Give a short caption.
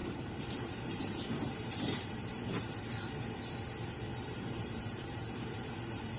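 Steady hiss of background noise, with a few faint small clicks as a tiny, stiff piece of slime is stretched and pressed between the fingers.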